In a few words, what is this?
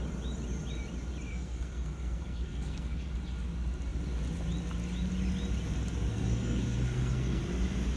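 freight train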